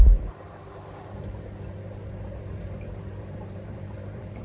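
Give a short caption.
Steady low electrical hum with a few sharp knocks.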